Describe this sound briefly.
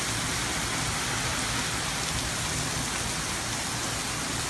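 Steady rain falling on pavement and parked cars: an even, unbroken hiss with a faint low hum underneath.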